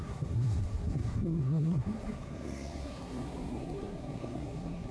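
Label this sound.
model airplane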